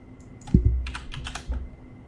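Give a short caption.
Typing on a computer keyboard: a couple of faint clicks.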